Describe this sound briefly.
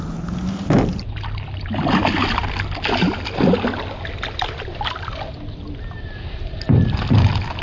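Water splashing and sloshing against a small metal jon boat while a hooked bass is brought in.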